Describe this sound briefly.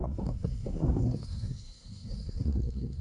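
Strong wind buffeting the microphone in loud, uneven gusts.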